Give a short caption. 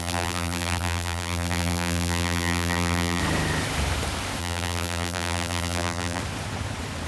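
Steady rush of a shallow stream running over rocks.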